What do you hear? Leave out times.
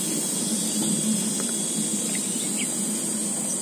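A steady, high-pitched insect drone, with leaves rustling and twigs cracking as someone pushes through dense shrubs.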